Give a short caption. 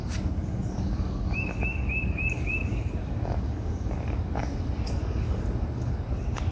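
Wild songbird calling in the background.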